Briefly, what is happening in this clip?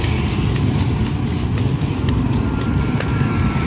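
Steady low rumble of a slow ride along a street, with wind on the microphone.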